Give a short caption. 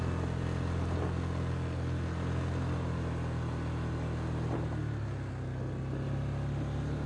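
ATV engine running steadily as the quad is ridden along a dirt track, heard from on board.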